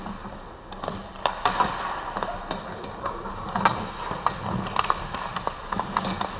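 Ice hockey sticks clacking against each other and against the puck in a scramble at the goal, over the hiss of skates on ice. The sharp clacks start about a second in and come several times a second, irregularly.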